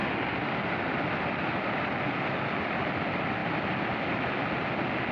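Steady rushing of a river in flood, fast muddy water pouring past in a continuous, even hiss.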